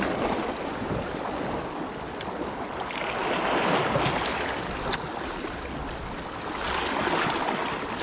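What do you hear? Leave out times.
Sea surf washing in and drawing back.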